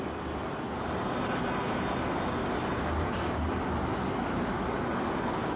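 Steady background noise: a continuous low rumble and hiss with no distinct events.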